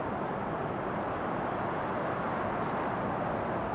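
Distant jet engine noise of a McDonnell Douglas MD-83, its twin Pratt & Whitney JT8D engines heard as a steady rush while the airliner rolls out on the runway after landing, growing slightly louder.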